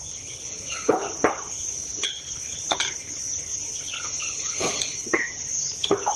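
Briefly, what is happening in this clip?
A steady, high-pitched drone of insects runs throughout.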